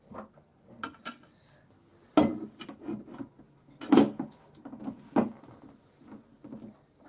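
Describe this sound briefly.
Irregular clicks, knocks and clinks of chair parts being handled: a black plastic seat mechanism plate and its screws fitted against the underside of a hard white plastic chair seat shell.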